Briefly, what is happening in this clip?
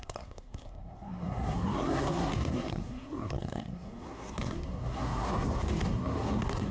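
2JZ-engined Lexus IS drift car revving hard again and again, each rev climbing quickly and falling away, with sharp exhaust pops and crackles between revs and tyres squealing through the slides.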